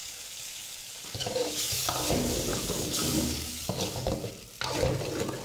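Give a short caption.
Onion and capsicum masala sizzling steadily in oil in a kadai.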